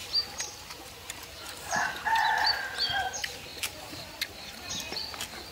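A rooster crowing once near the middle, a steady call lasting about a second, over small birds chirping repeatedly in the background.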